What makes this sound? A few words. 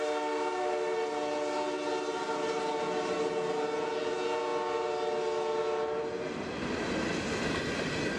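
freight train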